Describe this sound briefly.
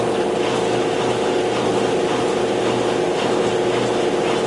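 GE GTW680BSJWS high-efficiency top-load washer on its normal spin cycle: the motor and spinning basket give a steady hum with a strong steady tone.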